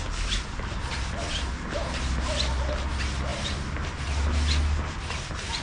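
Walking footsteps, about two steps a second, over a steady low rumble.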